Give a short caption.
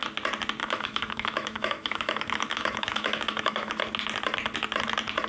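Fast, continuous typing on a KBD75v3.1 mechanical keyboard with lubed Gateron Red Ink linear switches, an aluminium plate and GMK doubleshot ABS keycaps: a dense stream of keystroke clacks, with a few brief pauses.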